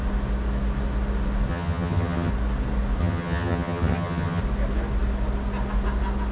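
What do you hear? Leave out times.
Funicular car of the Falls Incline Railway running along its track, a steady low rumble with a constant hum heard from inside the car.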